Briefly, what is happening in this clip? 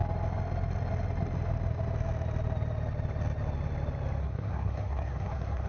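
Motorcycle engine running at low speed.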